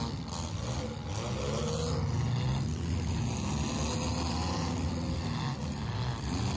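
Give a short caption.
Several small demolition-derby cars' engines revving hard together, their pitches rising and falling and overlapping, with scattered knocks and crunches as the cars ram each other.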